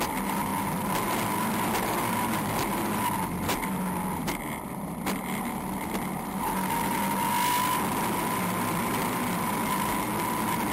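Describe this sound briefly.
1960s wooden racing skiff's engine running hard at speed, with hull, spray and wind noise on the microphone.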